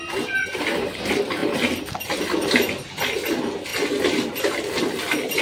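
Hand-milking a cow into a metal bucket: rhythmic squirts of milk from the teats hissing into the pail, about two or three a second.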